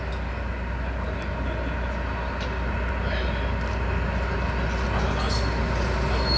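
DR class 119 diesel locomotive running with a steady low drone that slowly grows louder as it approaches. A high wheel squeal starts near the end and is loudest at the close.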